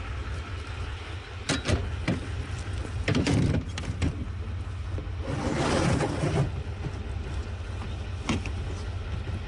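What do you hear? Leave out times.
Plastic storage totes being handled and shifted in the back of a vehicle.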